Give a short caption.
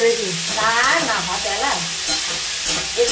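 Potato slices frying in hot oil, a steady sizzle with fine crackling, and wavering pitched sounds over it.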